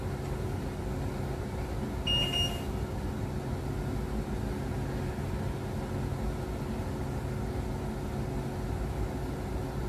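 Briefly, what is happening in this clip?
Steady machine hum with a constant low tone, like ventilation running in the aircraft compartment.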